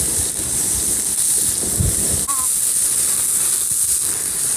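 Crawfish and crabs sizzling in a hot pan, a steady high hiss that breaks off briefly about halfway and swells again near the end.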